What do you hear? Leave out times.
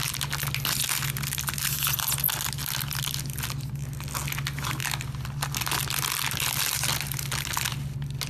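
Foil wrapper of a Britannia Good Day cookie pack crinkling and tearing as it is unwrapped by hand.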